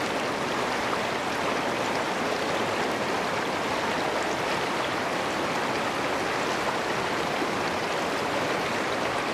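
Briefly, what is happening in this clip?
Shallow river rapids rushing over rocks close to the microphone: a steady, loud, unbroken roar of running water.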